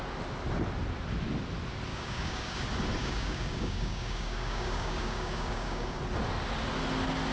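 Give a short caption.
Car running at idle.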